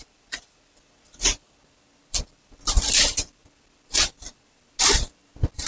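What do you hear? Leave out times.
Short, irregular rustles and scrapes of flower stems being handled and pushed in around the edge of a rose bouquet, about a dozen in a row, some louder than others.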